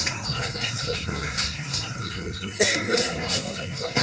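Low murmur of a gathered outdoor crowd, with a couple of sharp clicks, one just before the three-second mark and one near the end.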